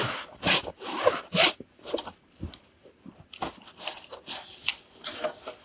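Footsteps crunching in deep snow, about two steps a second, then fainter scuffs and rustles as the walker stops and handles a snow-covered pole about two and a half seconds in.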